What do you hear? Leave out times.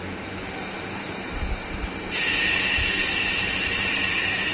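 JNR 201 series electric train's thyristor armature chopper control unit: a couple of low knocks.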